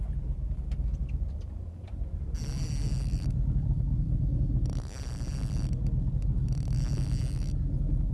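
Steady low rumble of the boat's engine, broken by four bursts of high whirring from a fishing reel, each about a second long, as an angler works a fish on a bent trolling rod.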